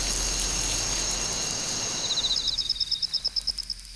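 Night ambience with insects chirping: a steady hiss, then from about two seconds in, rapid pulsed trills at two high pitches, about ten pulses a second.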